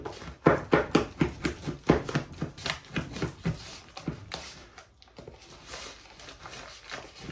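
Bird seed mash being stirred and worked in a container: quick scraping, crunching strokes about four a second, easing off into quieter scraping in the second half.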